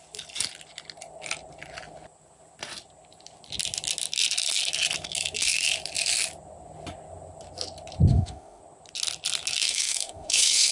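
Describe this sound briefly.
Small plastic containers of slime toppings being opened and tipped out: scattered clicks and scrapes.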